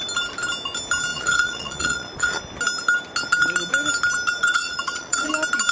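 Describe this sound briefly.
Many livestock bells clanking and ringing continuously in a dense jangle, as of a grazing herd.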